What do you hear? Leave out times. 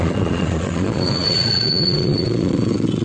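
Honda Click 125i scooter riding along a street: its 125 cc single-cylinder engine running steadily.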